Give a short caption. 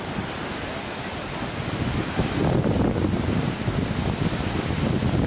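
Waterfall pouring down a steep rock chute, a loud, steady rush of white water, with wind buffeting the microphone in gusts.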